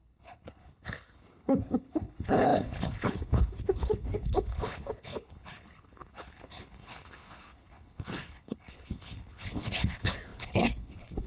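Shih tzu in a frenzy of play, making short, irregular yaps and growly grunts, mixed with the rustle of a fleece blanket and phone handling. The loudest outbursts come about one and a half seconds in and again near the end.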